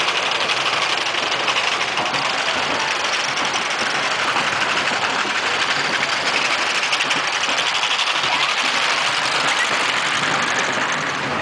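Small kiddie roller coaster train running along its track, a steady rattle and rumble of the wheels heard from a seat on board the moving train.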